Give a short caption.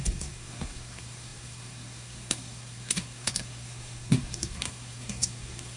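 Computer keyboard and mouse clicks, sparse and irregular, over a faint steady low hum.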